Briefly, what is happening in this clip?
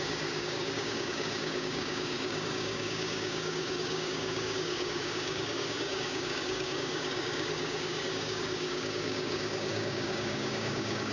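Volkswagen Touareg's twin-turbocharged W12 engine idling steadily, an even hum with no revving.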